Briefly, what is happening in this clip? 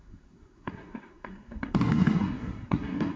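Fireworks display: a few scattered pops.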